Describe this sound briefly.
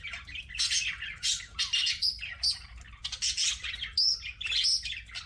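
A flock of budgerigars chattering as they feed.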